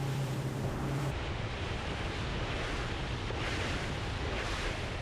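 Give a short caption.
Small outboard-powered boat running fast along the coast: a steady motor drone under heavy wind buffeting on the microphone and rushing water.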